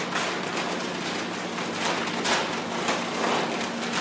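Paper and plastic rustling and scraping as sealed bid envelopes and packages are torn open and stacks of documents are handled by several people at once, in uneven bursts over a steady low hum.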